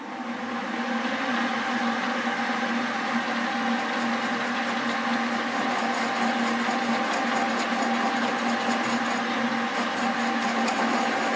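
1964 Colchester Bantam lathe switched on with a click, spinning up over about two seconds, then running steadily with a constant mechanical hum. The chuck drives a bar between centres through a homemade lathe dog.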